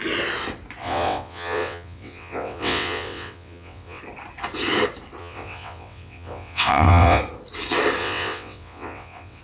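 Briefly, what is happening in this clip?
A person slurping scalding-hot instant ramyeon noodles: a string of short noisy slurps and breaths.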